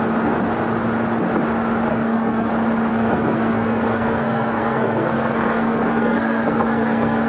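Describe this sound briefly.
Onboard running noise of a Meitetsu 6000 series resistance-control electric train.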